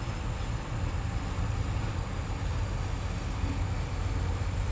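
Heavy diesel mining machinery running with a low, steady rumble that grows louder near the end.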